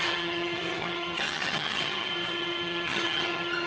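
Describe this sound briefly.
Steel square tubing being handled and knocked into place on a window frame on a concrete floor: scraping and knocking.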